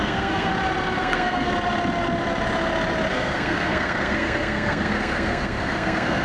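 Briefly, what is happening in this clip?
Fire engine sirens wailing.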